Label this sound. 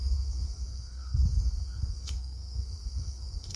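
insects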